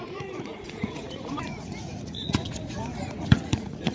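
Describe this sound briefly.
Outdoor basketball game in play: players and onlookers calling out across the court.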